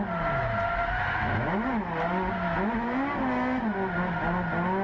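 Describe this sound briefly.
Toyota AE86 drift car's engine, heard from inside the cabin, revving hard through a drift lap. The pitch holds high, drops away and climbs again with the throttle.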